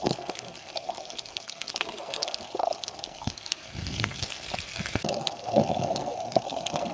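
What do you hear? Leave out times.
Water sloshing and gurgling around a snorkeller, with many irregular knocks and splashes.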